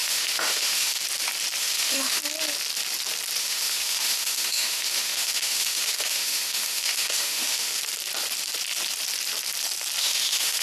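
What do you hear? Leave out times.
Beef, potato slices and green beans sizzling steadily on a hot grill pan, a continuous high hiss with many small pops.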